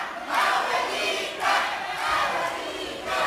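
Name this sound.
crowd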